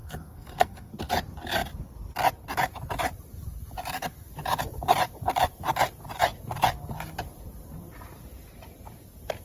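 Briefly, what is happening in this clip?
Spoon scraping the inside of a halved pumpkin.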